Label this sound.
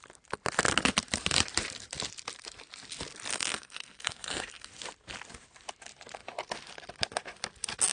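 shrink wrap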